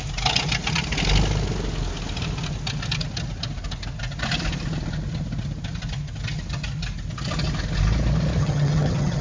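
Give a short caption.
Airboat engine and propeller running at a low rumble.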